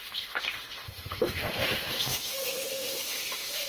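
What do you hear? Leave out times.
Chicken frying in oil in a wok over a wood fire: a steady sizzle with many fine crackles.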